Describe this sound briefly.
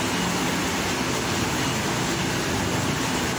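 Corn mill machinery running steadily while grinding corn: a loud, even mechanical din with a low hum underneath.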